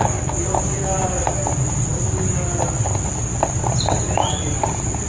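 A rabbit crunching dry pellet and dried-vegetable food from a bowl, in short irregular crunches, with a steady high insect drone of crickets behind it.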